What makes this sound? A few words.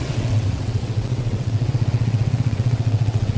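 motorcycle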